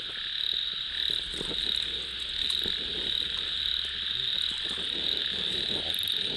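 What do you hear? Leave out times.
Dense night chorus of frogs calling from a waterlogged ditch, mixed with insects: a steady high-pitched buzz with irregular lower croaks beneath it.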